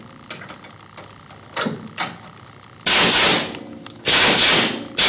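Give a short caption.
Power ratchet run in five short bursts on the sway bar end link nut, tightening it down to compress the new bushings, after a few sharp metallic clicks as the tool and socket are fitted.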